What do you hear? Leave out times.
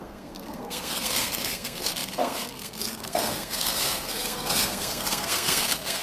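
Thin black plastic bag rustling and crinkling as a kitten caught in it walks and pulls at it.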